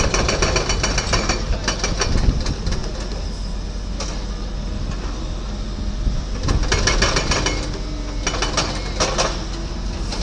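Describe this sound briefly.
Kato mobile crane running steadily as it hoists a crate.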